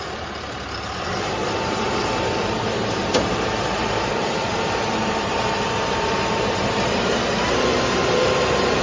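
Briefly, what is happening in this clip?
Diesel engine of a self-loading concrete mixer running as the machine moves.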